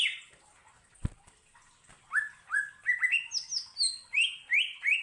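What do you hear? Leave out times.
Male cucak ijo (green leafbird) singing. It gives runs of quick, loud notes that mostly slide down in pitch, broken by short pauses and a few sharp chips.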